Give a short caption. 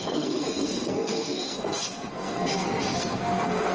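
A JR Kyushu DE10 diesel-hydraulic locomotive and a Maya 34 track-inspection car roll close past at low speed. Wheels squeal with a high-pitched screech and clack over the rail joints.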